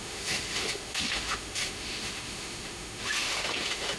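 Three light, sharp clicks and knocks, then about a second of scratchy rustling with small ticks near the end: hand work on a pine batten cabinet frame, with timber and clamps being handled.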